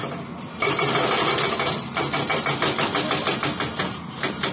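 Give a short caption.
Hydraulic rock breaker on a Hyundai excavator hammering boulders, over the excavator's engine.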